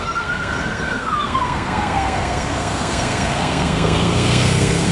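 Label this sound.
siren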